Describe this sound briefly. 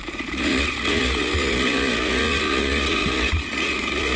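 KTM 300 two-stroke enduro motorcycle engine revving up and down over and over as it is ridden on and off the throttle along a rough trail. A few sharp knocks come through at times.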